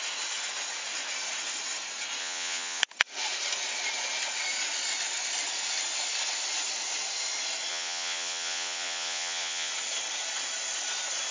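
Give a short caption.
Battery-powered plastic toy trains running on plastic track.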